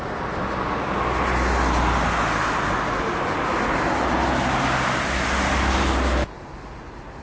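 A car driving past on the road: tyre and engine noise swelling as it draws near, then holding steady before cutting off suddenly about six and a half seconds in.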